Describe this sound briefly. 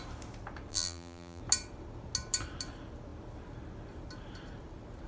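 A hand stirring dog food in a stainless steel bowl, the food and fingers clinking against the metal with a short ring.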